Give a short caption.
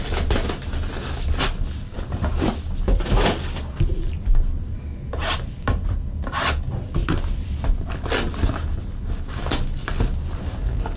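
Clear plastic shrink-wrap crinkling and tearing as it is pulled off a sealed trading-card box by hand, in many short, sharp crackles.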